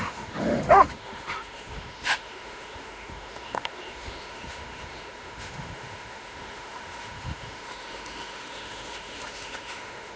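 Standard poodle barking a few times, then only a faint steady background with a single sharp click.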